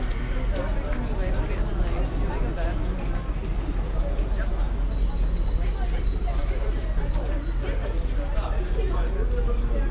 puttgarden, station
at the station, final stop, a train passing by to make a turn - people walking to the station exit
soundmap d - social ambiences and topographic field recordings
13 August 2010, ~19:00